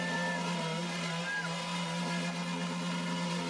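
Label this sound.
motorcycle engine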